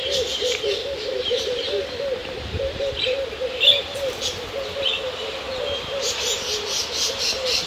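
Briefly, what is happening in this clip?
Mixed bird calls: a low, wavering cooing goes on throughout.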